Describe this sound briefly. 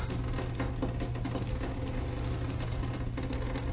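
Water dripping from a leak: faint, irregular drops falling one after another, sometimes in quick clusters, over a steady low hum.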